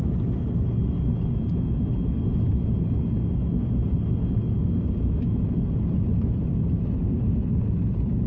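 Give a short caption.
Airliner's jet engines running steadily at takeoff power, heard inside the passenger cabin, with a deep rumble of the takeoff roll.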